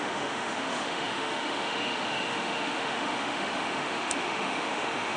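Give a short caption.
Jet engines of a taxiing Airbus A330-200 at low thrust: a steady rush with a faint whine that slowly falls in pitch. A few sharp clicks stand out briefly over it.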